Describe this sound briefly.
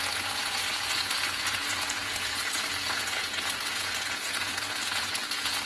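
Shell pasta sizzling in a steel pot over the heat while a wooden spoon stirs it, with a few sharp knocks of the spoon against the pot.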